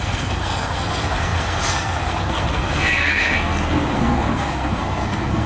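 Dump truck engine running steadily at a low drone, with one short higher-pitched burst of noise about two and a half seconds in.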